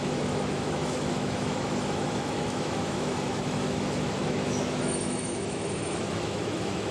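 Fishing-net shredding and washing line machinery running steadily: a low motor hum under an even mechanical noise.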